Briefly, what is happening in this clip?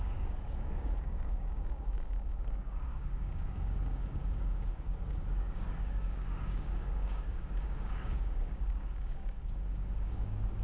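Steady low road and engine rumble heard inside a moving car's cabin.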